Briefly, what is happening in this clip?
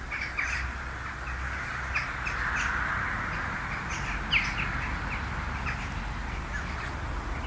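Birds calling.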